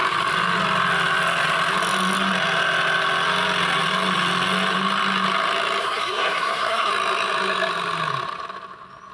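Homemade mini cutting machine, a salvaged 12-volt DC motor driving a small cutting blade, runs with a steady whine while a PVC plate is fed into it, and the cut adds a hissing rasp. About eight seconds in, the motor winds down, its pitch falling, and the sound fades to a low level.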